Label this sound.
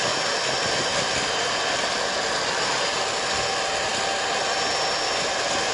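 vacuum cleaner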